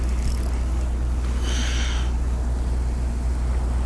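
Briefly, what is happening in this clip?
Steady low outdoor rumble.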